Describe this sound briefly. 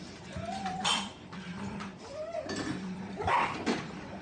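Pugs begging for food, giving short rising whines and yips with a few sharper barks.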